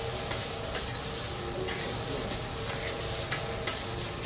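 Fried rice with egg and beef pieces sizzling on a teppanyaki steel griddle as two metal spatulas chop, toss and scrape it. Steel strikes steel in irregular sharp clicks, about one or two a second.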